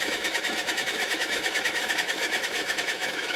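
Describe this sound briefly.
Small electric pottery wheel motor running at speed, a steady whir with a fast, even pulse.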